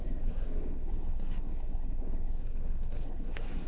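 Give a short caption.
Steady low rumble of a vehicle driving along a road, with wind noise on the microphone and a few faint ticks.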